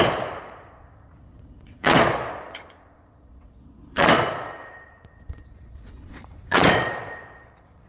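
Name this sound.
pistol-caliber rifle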